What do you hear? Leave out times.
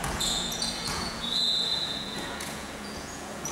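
Basketball game on an indoor court: the ball bouncing, and shoes squeaking on the floor many times in short high chirps, with players' voices in the background.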